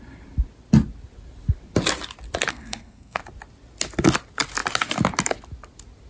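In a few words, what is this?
snack wrapper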